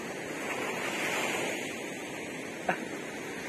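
Surf washing on a sand beach, a steady rushing that swells about half a second in and eases off again, with one short click about two and a half seconds in.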